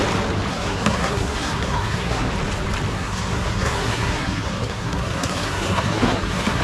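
Seaside beach ambience: waves on the shore and wind on the microphone, with a steady low hum underneath.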